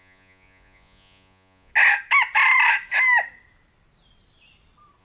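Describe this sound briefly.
Red junglefowl rooster crowing.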